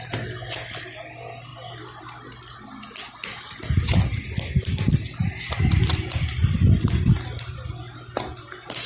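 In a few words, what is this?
plastic coin album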